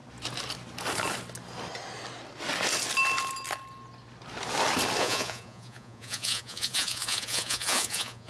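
Newspaper pages rustling and dry cereal being poured from its box into a bowl: several crinkling rustles, then a run of quick small clicks and rattles near the end.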